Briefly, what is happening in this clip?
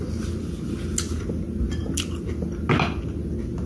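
A woman chewing a mouthful of home-made keto pizza close to the microphone.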